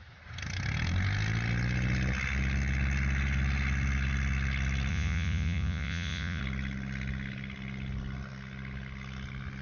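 Kitfox STi light aircraft's engine and propeller at takeoff power, coming in suddenly about half a second in and rising in pitch as the throttle opens, then holding steady. It fades slowly as the plane climbs away.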